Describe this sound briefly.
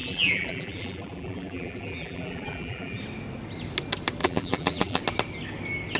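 Small birds chirping and singing in short repeated phrases.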